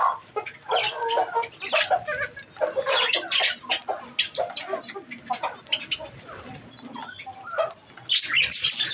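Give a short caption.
A flock of budgerigars chirping and chattering while feeding, in many short high calls.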